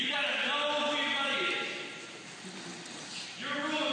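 Raised voices calling out in a gymnasium, twice: a long call starting just after the start and lasting over a second, then another beginning near the end.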